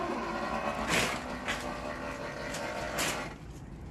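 Metal shopping cart rolling over pavement: the wheels rumble and the wire basket rattles, with a few sharper knocks as it goes, quieter near the end.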